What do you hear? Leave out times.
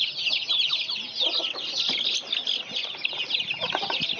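A flock of young chicks cheeping densely and without pause as they crowd a feeder trough, many short high peeps overlapping.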